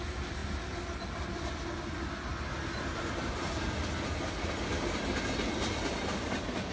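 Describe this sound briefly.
Freight train of tank cars rolling past: a steady rumble of steel wheels on rail with clickety-clack over the joints.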